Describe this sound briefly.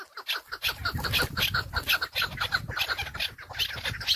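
Chukar partridges calling.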